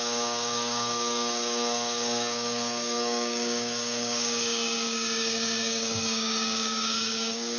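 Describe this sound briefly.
Belt grinder running steadily with an even hum, its belt mostly running free of the work.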